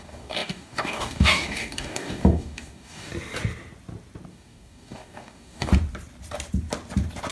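After a brief silence, a kitten playing on a tile floor and pet bed: irregular thumps and scrabbling, the loudest knocks about one and a half, two and a half and six seconds in.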